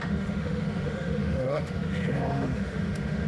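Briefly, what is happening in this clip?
Laminar flow cabinet blower running steadily, a constant low rush of air through the filter.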